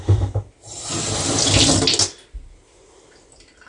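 Kitchen tap turned on, water rushing into a stainless steel sink for about a second and a half, then shut off. A few soft knocks come just before.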